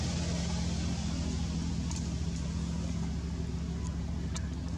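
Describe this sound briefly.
A motor vehicle's engine running with a steady low hum.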